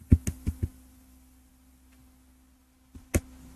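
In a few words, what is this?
clicks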